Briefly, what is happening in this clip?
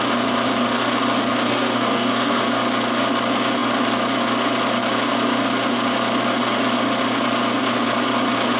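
Benchtop drill press motor running steadily while a small twist bit is fed down into a metal piece clamped in a drill press vise, a constant machine hum with no let-up.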